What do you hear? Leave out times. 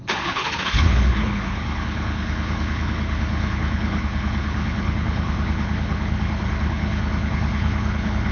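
2018 Ford F-150 XLT pickup cold-starting: two short horn chirps.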